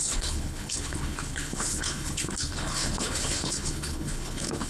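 A person eating: chewing and biting, with a string of short, sharp mouth clicks and smacks.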